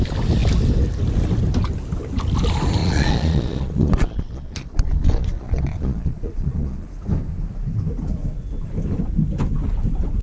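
Loud wind buffeting the microphone on a small boat at sea, with water washing against the hull. A brief sharp knock comes just after the middle.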